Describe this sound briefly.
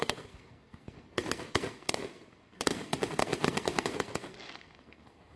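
Aerial fireworks shells bursting overhead: dense runs of rapid crackling and popping, broken by several heavy single booms.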